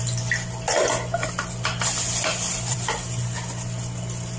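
Soursop pulp being spooned into a glass blender jar of milk mixture: a few light clinks and knocks of utensil or container against the jar, the sharpest about a second in and more around two and three seconds, over a faint steady low hum. The blender is not yet running.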